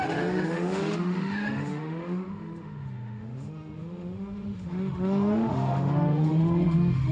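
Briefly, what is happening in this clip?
Two drift cars sliding in tandem, their engines revving up and down over and over as the throttle is worked, with tyre squeal and skidding.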